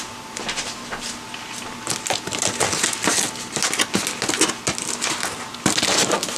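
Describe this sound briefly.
Packaging crinkling and rustling as hands open a sealed box of produce.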